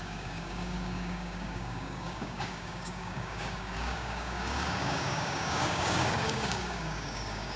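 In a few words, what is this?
skidder engine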